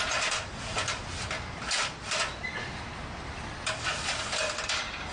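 Clusters of short, sharp clattering knocks over a steady low street rumble.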